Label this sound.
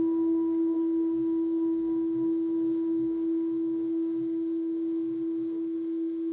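meditation bell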